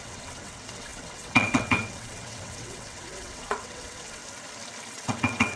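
Wooden spatula stirring rice in a metal pot, knocking against the pot with short ringing clinks: a quick cluster about one and a half seconds in, a single knock in the middle and another cluster near the end. Under the knocks is a steady low sizzle from the rice, whose cooking water has nearly boiled off.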